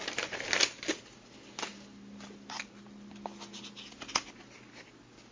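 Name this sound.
paper packaging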